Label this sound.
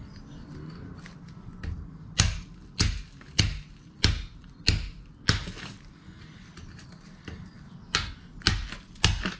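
hammer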